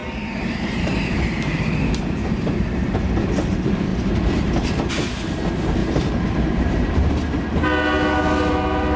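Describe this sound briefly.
BNSF freight train's lead diesel locomotive sounding its multi-note horn for a grade crossing: long, long, short, long.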